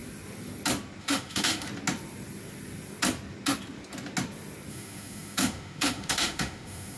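Sony TC-K77R cassette deck's transport mechanism clicking: three bursts of a few sharp mechanical clicks, about two seconds apart, over faint tape hiss.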